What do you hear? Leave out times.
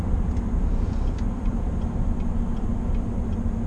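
Steady road, tyre and drivetrain noise inside the cab of a 2020 GMC Sierra 1500 AT4 pickup cruising at highway speed. A faint, regular ticking runs through much of it.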